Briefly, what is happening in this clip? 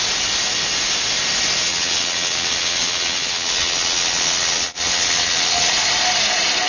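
Table saw cutting wood in two runs.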